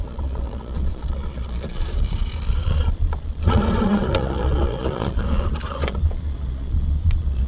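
Small electric motor and gearbox of a Traxxas TRX-4 RC rock crawler whining as the truck crawls over rock, louder and more strained from about three and a half to five and a half seconds in. Wind rumbles on the microphone throughout.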